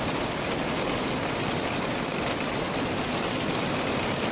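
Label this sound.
rain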